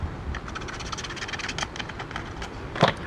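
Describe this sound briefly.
Small ticks and scrapes of a screwdriver tip poking and scraping inside a plastic hair dryer housing, picking out trapped pet hair.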